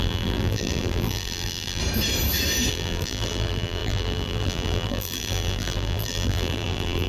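Passenger coaches of an Indian Railways superfast express rolling past slowly as the train arrives. The wheels knock and rumble on the rails, with high-pitched wheel squeal rising twice, about one and a half seconds in and again about five seconds in.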